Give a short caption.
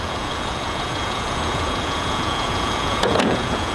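A Coleman Triton propane camp stove being lit.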